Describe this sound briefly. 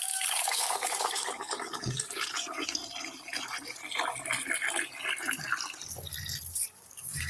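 Tap water pouring into a metal cooking pot while rice is rinsed in it by hand, splashing and swirling, with a few low thumps.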